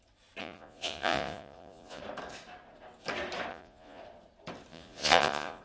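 Table football being played: the ball cracking against the plastic figures and table walls and the rods knocking, in a series of sharp knocks, the loudest about five seconds in.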